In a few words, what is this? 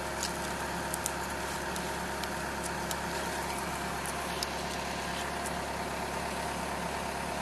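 excavator engine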